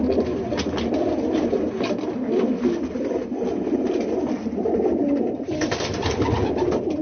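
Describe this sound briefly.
Racing pigeons cooing continuously in a loft, many birds overlapping.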